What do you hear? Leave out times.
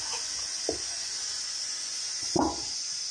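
Metal spatula scraping and knocking against an aluminium pot as rice is stirred, over a steady high hiss.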